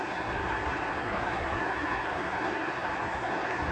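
Steady hiss with a faint, steady hum: room tone.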